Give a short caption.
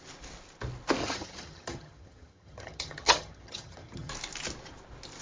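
Hands unwrapping and opening a Panini Absolute football card box and tearing into a foil card pack.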